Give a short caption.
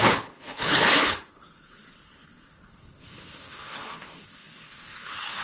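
Straight edge scraped across fresh cement render on a blocked-up doorway.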